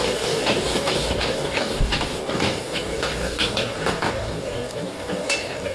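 Fried rice being stir-fried in a wok: a metal utensil clanks and scrapes against the wok in quick irregular knocks over a steady sizzle. A short ringing clang comes near the end.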